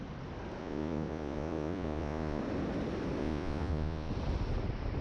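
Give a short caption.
Loud, steady rush of river whitewater and a waterfall close around a kayak, with wind buffeting the microphone.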